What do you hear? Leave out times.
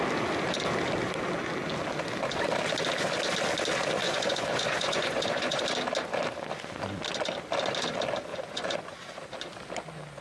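Rain falling.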